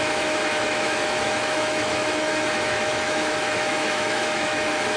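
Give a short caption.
High-powered countertop blender running at a steady full speed with a constant motor whine, churning a thick green smoothie of kale, fruit and water.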